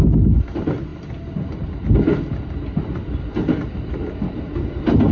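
SR1-series electric train running along the track, heard from the driver's cab: a steady low rumble with short loud clacks of the wheels over rail joints, near the start, about one and a half seconds in and about four and a half seconds in.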